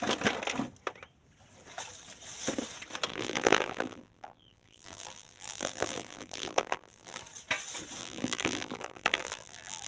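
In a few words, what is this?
sand sieve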